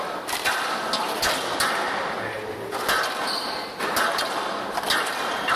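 Squash rally on a glass court: sharp cracks of the ball off the rackets and the court walls, coming irregularly every half second or so.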